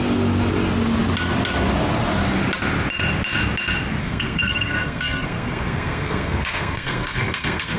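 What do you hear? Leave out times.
Hammer blows on metal tools at the crankshaft pulley of a Toyota Corolla 1.8 engine as the pulley is worked loose. Each strike rings.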